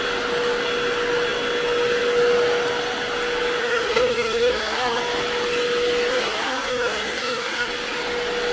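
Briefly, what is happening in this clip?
ILIFE cordless stick vacuum running while it is pushed over a tiled floor: a steady motor whine over the rush of air.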